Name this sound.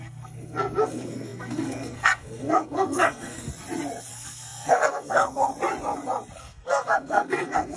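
dog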